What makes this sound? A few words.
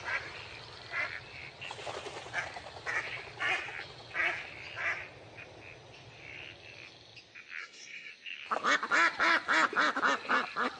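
ducks and geese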